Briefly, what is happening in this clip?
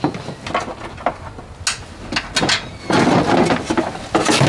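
Plastic clicks, scrapes and knocks from a car's front bumper cover being unfastened and pulled off its mounts.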